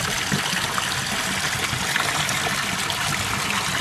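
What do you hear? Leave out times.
Steady trickle of running water at a koi pond.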